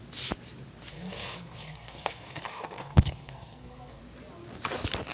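Toy Beyblade top spinning on a wooden floor, with scattered light clicks and rattles and one sharp click about two and a half seconds in, then a quick run of clicks near the end.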